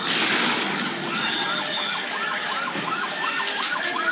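A siren yelping, its pitch rising and falling about three times a second. A loud bang cuts in just under half a second in, with another at the very end.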